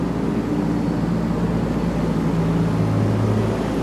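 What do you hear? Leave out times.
JCB 3DX backhoe loader's diesel engine running under load.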